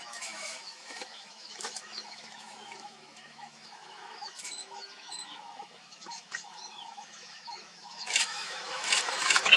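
Black-backed jackal gnawing on a leopard tortoise carcass: irregular crunching and clicking of teeth on shell and bone, louder and denser near the end.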